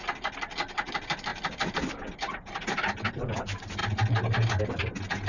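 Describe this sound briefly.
Workshop sounds of an engine being hoisted out of an engine bay on a chain engine crane, fast-forwarded: a dense run of quick clicks, knocks and scrapes.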